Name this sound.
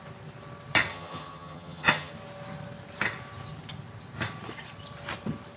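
pickaxe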